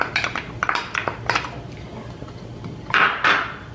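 Diced onion poured from a glass bowl into a frying pan of melted butter: a quick run of light taps and clicks as the pieces land and the bowl knocks. About three seconds in comes a brief, louder scrape of the wooden spoon in the pan.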